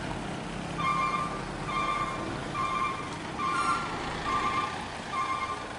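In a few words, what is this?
reversing alarm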